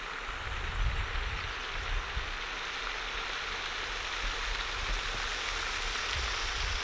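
Steady splashing hiss of a pond aerating fountain spraying water, with irregular low rumbles of wind on the microphone.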